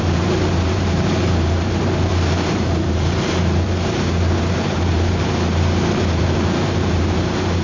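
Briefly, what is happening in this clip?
Boat engine running steadily with a low, evenly pulsing hum.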